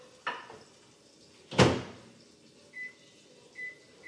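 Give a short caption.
Small plastic containers knocking as they are set inside an over-the-range microwave.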